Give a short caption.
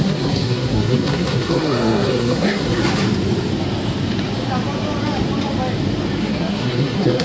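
Busy restaurant kitchen: a steady loud roar from the steamers and extractor hood, with frequent sharp clinks of steel plates and utensils.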